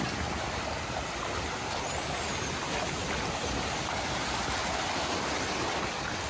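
Small sea waves breaking and washing over the shallows in a steady rush of surf.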